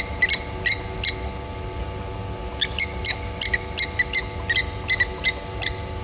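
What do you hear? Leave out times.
Blacksmith lapwings giving their metallic 'tink-tink' alarm calls in rapid bouts of sharp clinking notes, again and again with short pauses, mobbing an African harrier hawk. A few short downward-sliding calls are mixed in.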